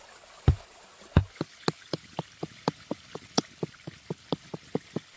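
Wooden pole rammed down to tamp loose earth. First three heavy, dull thuds come about two-thirds of a second apart, then a quicker run of lighter knocks, about four a second and speeding up.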